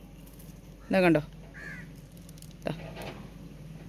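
A short vocal syllable just after a second in, with faint curved bird calls around it and a click near the end.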